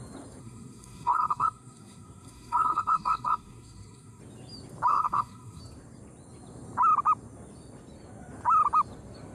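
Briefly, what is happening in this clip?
Zebra dove (perkutut) cooing.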